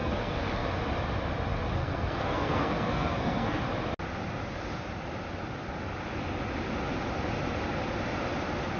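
Steady outdoor wind noise rumbling on the microphone, with a rush of sea in the background. It cuts out for an instant about four seconds in.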